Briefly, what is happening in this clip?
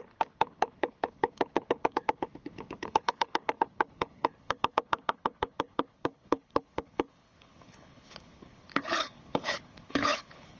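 A Serbian chef's knife chopping fresh dill on a cutting board.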